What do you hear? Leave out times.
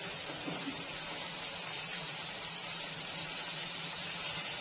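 Bombil (Bombay duck) fish shallow-frying in hot oil in a nonstick pan over a full gas flame: a steady, high-pitched sizzle.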